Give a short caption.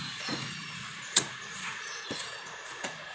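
Pickaxe striking into dry, root-filled soil around a tree stump.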